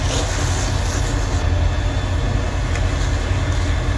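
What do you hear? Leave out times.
A vehicle engine running steadily, a continuous low rumble, over an even hiss of water spraying onto the burning minivan and steam.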